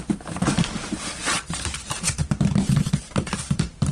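Cardboard shipping boxes being set down on a wooden desk and handled by hand: a quick, irregular run of soft knocks, taps and scrapes against the cardboard, busiest in the middle and near the end.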